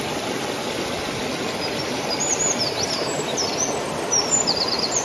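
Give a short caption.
Mountain stream flowing steadily over rocks.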